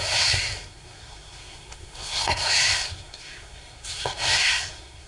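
Kitchen knife cutting through a red bell pepper on a wooden cutting board: three cuts, the second and third each with a sharp knock of the blade on the board.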